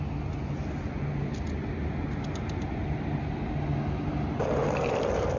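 Steady low outdoor hum with a faint drone like distant traffic. About four and a half seconds in it jumps abruptly to a louder rushing noise.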